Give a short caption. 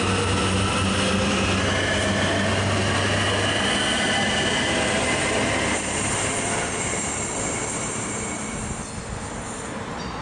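Suburban electric multiple unit pulling away from the platform: its traction motors whine in several tones that rise steadily in pitch as it accelerates, over a rumble of wheels on rail.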